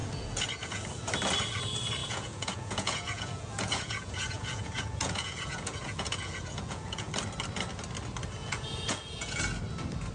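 A metal slotted spatula scraping and clinking against an aluminium frying pan as an egg, onion and chilli omelette mixture is stirred and spread. There are frequent sharp clicks throughout, over a steady low hum.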